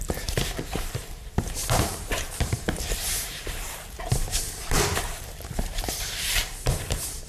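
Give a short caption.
Hands kneading a stiff, clay-like rye dough in a plastic bowl.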